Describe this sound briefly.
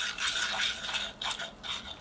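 A whisk and a silicone spatula stirring and scraping egg yolks, sugar, cornstarch and milk in a saucepan.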